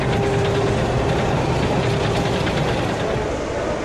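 Small FPV cinewhoop drone's motors and propellers whirring steadily, with a faint hum that shifts slightly in pitch.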